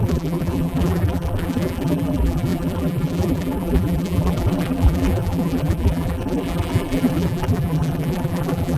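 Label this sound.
motorcycle engine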